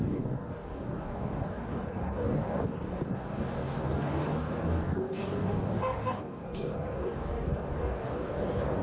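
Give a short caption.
Toronto TTC CLRV streetcars running on street track amid road traffic: a steady rumble of wheels and traffic.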